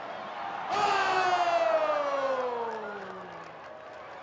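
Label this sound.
truck engine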